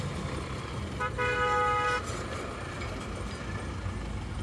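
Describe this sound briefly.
Busy road traffic with a steady low engine and tyre rumble.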